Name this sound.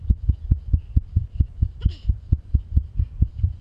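running footsteps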